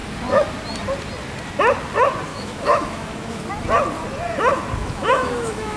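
A small dog yipping: seven or so short, high barks at irregular intervals.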